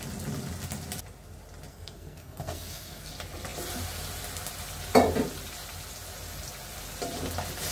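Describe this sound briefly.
Sliced onions and ginger-garlic paste sizzling in hot oil in a steel karahi, stirred and scraped with a metal spatula.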